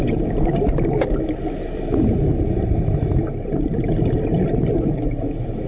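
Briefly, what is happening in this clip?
Underwater sound heard through an action camera's waterproof housing.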